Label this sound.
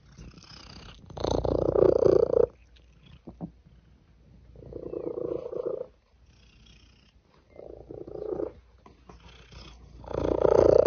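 cat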